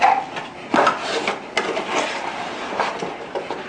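Cardboard packaging being handled: box parts lifted out and set down, with one sharp knock about a second in and scattered lighter clicks and scrapes.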